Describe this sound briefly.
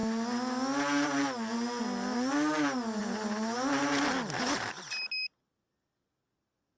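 6-inch FPV quadcopter's brushless motors and propellers whining, the pitch rising and falling again and again with the throttle.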